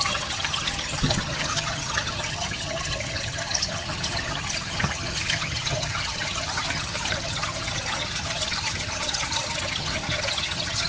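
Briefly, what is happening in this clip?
Steady trickle of water spilling from a bog filter into a garden pond.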